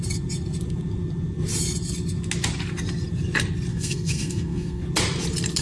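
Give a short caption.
Block of gym chalk crushed between bare hands.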